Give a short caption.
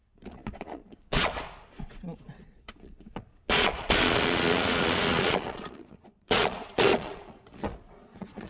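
Power drill driving screws into the plastic dash of a Can-Am side-by-side.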